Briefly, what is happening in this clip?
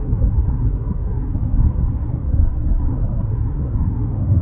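Cabin rumble of a 2022 Infiniti QX55 cruising at about 40 mph: steady road and tyre noise with its 2.0-litre variable-compression turbo engine underneath.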